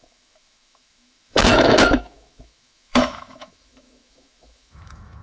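Three shotgun blasts at Canada geese: two close together about one and a half seconds in, then a third about a second later, each a sharp report with a short tail.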